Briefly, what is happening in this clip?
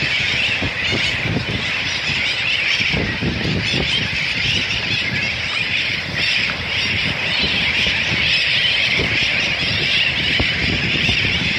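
Many birds calling at once in a continuous, dense chorus of squawks and squeals, over the low rumble of surf and wind on the microphone.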